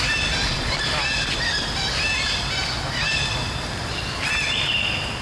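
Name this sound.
animal calls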